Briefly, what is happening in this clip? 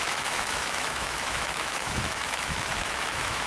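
Steady hiss of rain.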